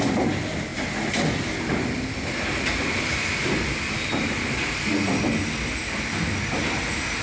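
PS Waverley's three-cylinder triple-expansion steam engine running under way, its pistons, cranks and connecting rods turning the paddle shaft with a low churning that swells in a steady rhythm about every two and a half seconds, with a few sharp clicks.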